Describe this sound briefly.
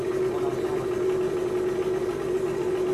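Outboard motor pushing a dugout canoe, running steadily at an even pitch.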